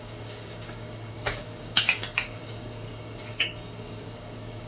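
African grey parrot making a few short, sharp clicks about one and a half to two and a half seconds in, then one brief high squeak-like click a little later, over a steady low hum.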